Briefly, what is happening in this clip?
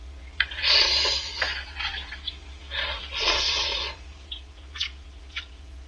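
A person slurping ramen noodles and broth off a plastic cup-noodle lid.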